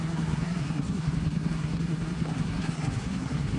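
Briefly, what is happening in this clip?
Fishing boat's engine running steadily at a constant speed, a loud low hum that does not change in pitch.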